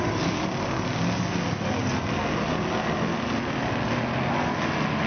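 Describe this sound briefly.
Several factory stock race car engines running together at racing speed. Their pitches rise and fall as the cars go through the turns and down the straight.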